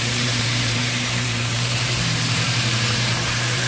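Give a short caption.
Sirloin steaks searing in hot oil in a cast-iron pan, a steady sizzle, with a steady low hum beneath it.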